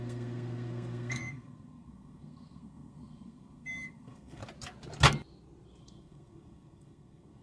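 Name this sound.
microwave oven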